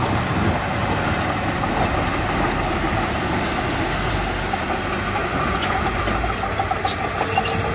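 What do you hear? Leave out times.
Diesel engines of earthmoving machinery (a bulldozer pushing soil with dump trucks on site) running steadily under load, with short high squeaks now and then.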